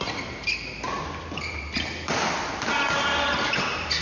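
Badminton rally: several sharp hits of rackets on the shuttlecock, coming at irregular intervals less than a second apart, with an echo from a large hall.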